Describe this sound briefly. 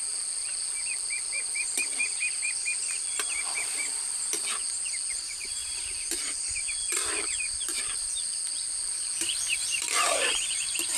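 Countryside ambience: a steady high-pitched insect drone throughout.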